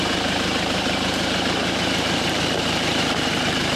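Toyota 4x4's engine running steadily as the truck crawls forward over rocky ground.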